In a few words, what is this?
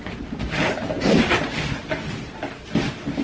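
rustling packaging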